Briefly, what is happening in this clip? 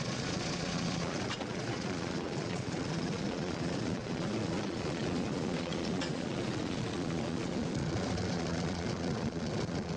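A 15-inch gauge miniature railway diesel locomotive running with its carriages, giving a steady rumble and rattle.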